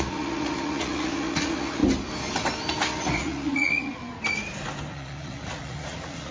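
Mack LR rear-loader garbage truck's diesel engine running at raised revs, with a loud clank about one and a half seconds in; around the middle the engine winds down to a lower idle, with further knocks and a couple of brief squeaks.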